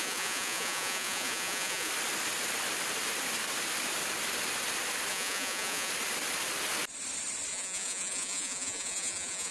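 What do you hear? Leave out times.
Kariyose Falls, a small waterfall, splashing into its plunge pool: a steady rush of falling water.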